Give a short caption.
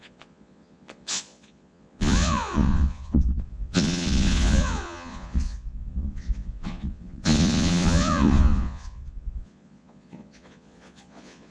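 Pneumatic impact wrench hammering lug nuts loose and spinning them off a truck wheel.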